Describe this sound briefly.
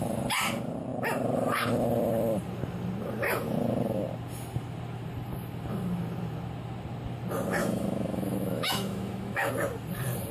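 Cavalier King Charles Spaniel puppy growling from inside her wire crate.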